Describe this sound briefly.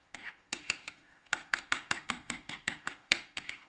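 Metal spoon clinking and scraping against a ceramic bowl while stirring a thick mashed-banana paste.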